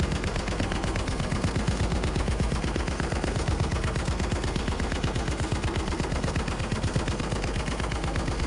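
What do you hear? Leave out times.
Machine gun firing one long continuous burst of rapid, evenly spaced shots.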